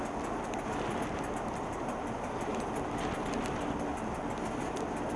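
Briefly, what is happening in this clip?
Passenger train running steadily along the track, heard from the window of the last coach with the Class 47 diesel locomotive coupled close behind. A steady rumble and drone with a few faint clicks.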